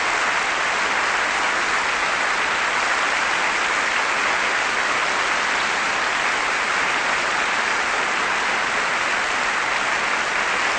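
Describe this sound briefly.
Concert hall audience applauding steadily at the close of a live piano concerto performance.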